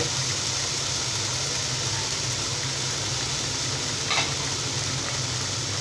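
Diced potatoes, carrots, onion and green chillies sizzling steadily in hot oil in a nonstick frying pan, with one light tick about four seconds in.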